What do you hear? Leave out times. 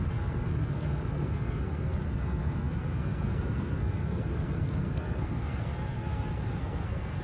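Jet airliner heard from inside the cabin on final approach and landing.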